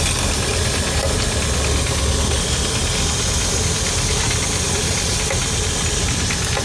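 VCR running with a tape loaded: a steady mechanical hum and hiss from the spinning head drum and tape transport, with a few faint clicks.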